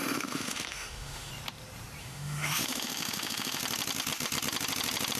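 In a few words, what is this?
impact wrench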